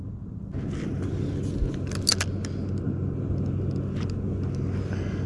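Steady low drone of a motor running, joined just under a second in by a louder rushing noise, with a few sharp clicks of handling.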